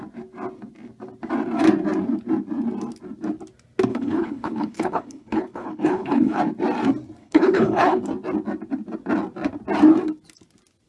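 Toilet brush scrubbing the inside of a porcelain toilet bowl with fast back-and-forth strokes. It goes in three bouts with brief pauses between them and stops about nine and a half seconds in.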